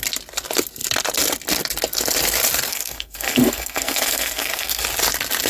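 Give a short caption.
Clear cellophane wrapping on a stack of Stampin' Pad ink pads crinkling as the pads are handled.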